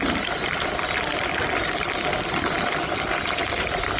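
Tomato sauce and sliced onions sizzling softly in a frying pan on a gas stove, a faint steady crackle with scattered small ticks. A sharp click right at the end.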